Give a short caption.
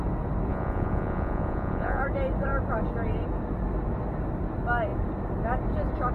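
Steady engine and road noise of a semi truck heard from inside the cab at highway speed, with a voice speaking briefly a few times over it.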